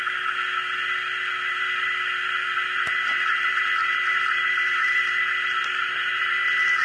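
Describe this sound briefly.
Audio from a Yaesu FRG-7 communications receiver tuned to the Tokyo JMH radio-fax broadcast on 13988 kHz: a steady band of hiss with a steady tone running through it, the fax signal well down in the noise under marginal propagation.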